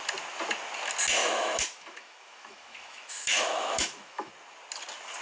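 Disposable lighter lit twice, about two seconds apart: each time a sharp click, about half a second of hiss, and a second click as it is let go. It is being passed over the head of a freshly tied fly.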